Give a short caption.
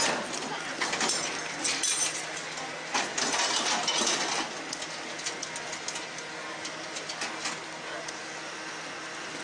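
Metal parts knocking and clinking in a quick, irregular run of clicks and taps as something is put back together by hand, with voices in the background.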